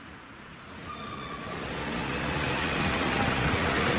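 Street traffic noise, vehicle engines and road rumble, fading in and growing steadily louder from about a second in.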